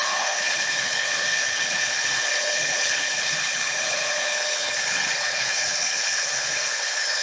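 CNC router spindle running at high speed while its bit engraves letters into a wooden board: a steady high-pitched whine over the hiss of the cutter in the wood. The whine sags slightly in pitch near the end.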